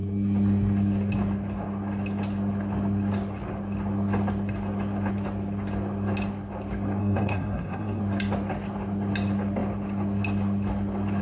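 Front-loading washing machine starting its drum and tumbling the wash load: a steady motor hum that comes on abruptly, with a sharp tick about once a second.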